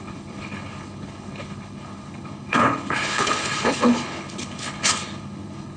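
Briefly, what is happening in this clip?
Metal paint tins handled on a wooden workbench: light clinks, scrapes and rattles.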